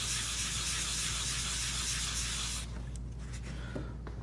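Hand-held abrasive pad, the first disc of a manual stone-polishing kit, scrubbed over a wet marble tile to grind out an etch mark. The steady scrubbing stops abruptly about three seconds in, followed by a light tap near the end.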